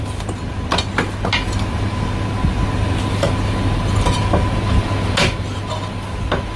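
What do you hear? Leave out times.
Meat cleaver chopping through marinated goose onto a chopping block: a dozen or so irregular sharp knocks.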